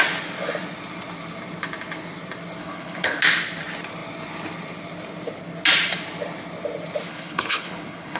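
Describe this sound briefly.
Dishes and kitchen utensils clinking and knocking together during meal preparation.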